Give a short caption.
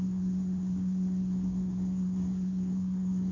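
Evinrude 115 E-TEC two-stroke outboard running steadily at planing speed, a loud even hum that holds one pitch throughout.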